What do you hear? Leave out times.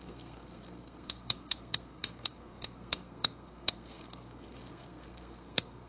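SATA ST12971U 3/8-inch drive ratchet, head open with the cover plate off, clicking as the gear is turned by hand and the pawl snaps over the gear teeth. There is a single click.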